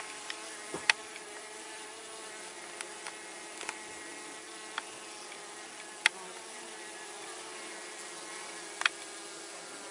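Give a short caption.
Honeybees buzzing in a steady, continuous hum.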